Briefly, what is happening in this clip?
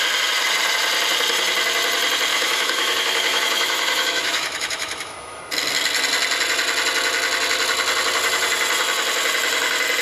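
Wood lathe spinning an epoxy-resin-and-hardwood bowl blank at about 900 rpm while a negative rake carbide scraper cuts its face, a continuous rough cutting noise over the lathe's running hum.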